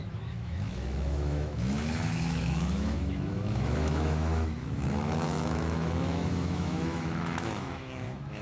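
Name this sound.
race car engines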